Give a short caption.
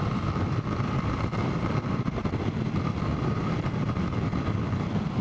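Motorcycle engine running steadily while riding at road speed, mixed with a constant rush of wind and road noise.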